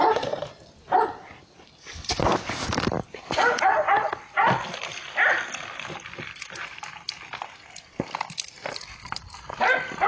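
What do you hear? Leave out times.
A dog barking and yipping in short bursts, again and again.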